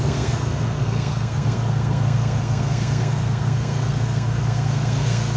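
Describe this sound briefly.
Steady low drone of a vehicle's engine while driving on a wet road, under a hiss of tyres and spray.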